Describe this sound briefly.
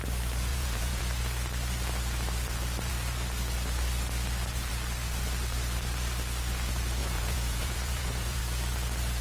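Steady hiss and low hum of an old film soundtrack, with a few faint crackles scattered through it.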